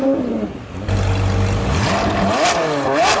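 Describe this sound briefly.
A run of supercar engines revving and accelerating: a BMW M6 convertible's twin-turbo V8 pulling away.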